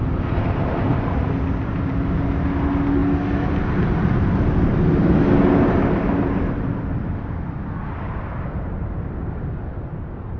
Lane Motor Museum, Nashville, Tennessee, USA - Lane Motor Museum
Outside Lane Motor Museum
Tennessee, United States, 14 March 2022